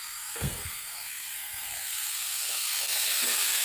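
Vegetables frying in oil in a wok: a steady hissing sizzle that grows a little louder toward the end, with a single low thump about half a second in.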